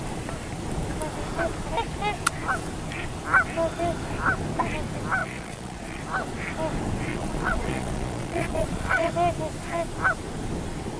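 A large flock of migrating waterfowl calling: many short, pitched calls overlapping at a distance, several each second, over a low background hiss.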